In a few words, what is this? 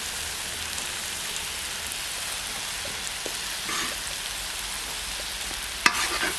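frying food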